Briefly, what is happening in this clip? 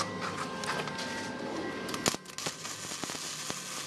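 Electric arc welding on a steel gate post: a steady crackling sizzle from the arc with a few short breaks.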